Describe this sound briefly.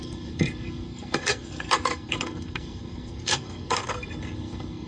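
Plastic game discs clicking and clattering as they are shot from hand-held launchers into a plastic grid and land on a wooden table.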